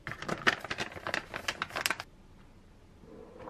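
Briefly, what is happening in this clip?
Yogurt bowl being made in a glass mug: many small clinks and taps of a wooden spoon against the glass.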